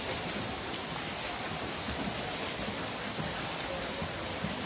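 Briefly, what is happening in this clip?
Water splashing and churning steadily from a swimmer sprinting front crawl, the hard flutter kick and arm strokes beating the surface.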